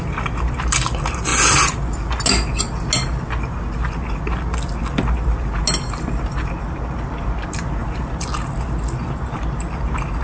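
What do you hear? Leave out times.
Close-up eating sounds of stir-fried instant ramen: chewing and a few short slurps of noodles, with sharp clicks of metal chopsticks against a ceramic bowl.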